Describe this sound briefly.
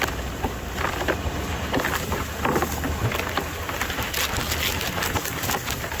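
Tall weeds and grass swishing and snapping against a V8 Toyota 4Runner as it drives through a field: a rapid, irregular crackle of stalks hitting the body over a low steady engine drone.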